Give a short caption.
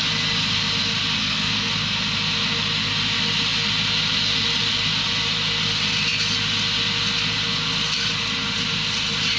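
Tractor engine running steadily while powering a disc pre-pruner trimming trees.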